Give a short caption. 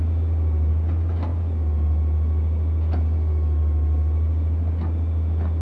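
Daewoo excavator's diesel engine running steadily at working speed, heard from the operator's seat, with a deep steady hum and a thin whine from the hydraulics.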